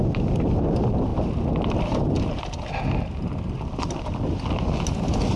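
Mountain bike riding fast over a dirt singletrack: wind rumbling on the microphone, tyres on dirt, and frequent sharp clicks and rattles from the bike over bumps. A louder knock near the end as the bike rolls over a fallen log.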